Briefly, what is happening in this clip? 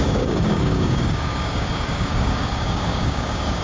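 Wind rush and road noise on a moving motorcycle, with the Triumph Tiger 900's three-cylinder engine running underneath.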